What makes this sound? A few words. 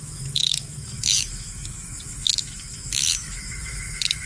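insect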